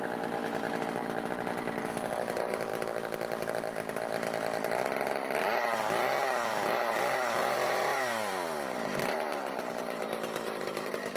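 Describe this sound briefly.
McCulloch top-handle chainsaw's small two-stroke engine pull-started on a bit of choke after stalling.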